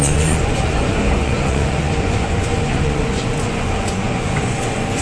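Steady hum inside an MTR Island Line train car, with a few constant tones from its onboard equipment and scattered faint clicks.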